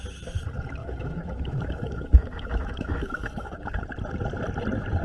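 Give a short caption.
Underwater sound picked up through a camera housing: a steady low rumble and hiss.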